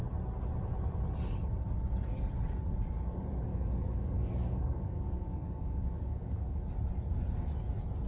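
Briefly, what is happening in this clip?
MAN A22 (NL323F) city bus running on the road, heard from inside the cabin: a steady low rumble of diesel engine and road noise.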